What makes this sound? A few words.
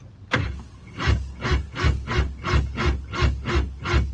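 jet ski engine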